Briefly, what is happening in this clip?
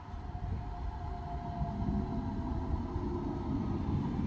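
A London Trams tram approaching and running in alongside the platform, slowing down.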